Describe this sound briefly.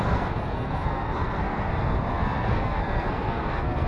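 Wind rushing over an action camera's microphone in flight under a tandem paraglider, a steady rough rush with three brief louder gusts.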